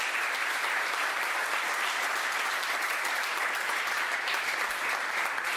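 Audience applauding: dense, steady clapping, with a few separate claps standing out near the end.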